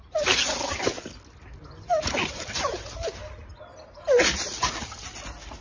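A dog and a kitten facing off: three short bursts of noise about two seconds apart, each with brief whimpering, squealing cries.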